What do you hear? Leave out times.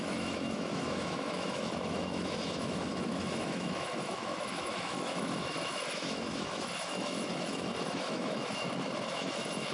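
Agusta A109E Power helicopter's twin turbine engines running on the ground with the main rotor turning: a steady high turbine whine over the rotor's noise.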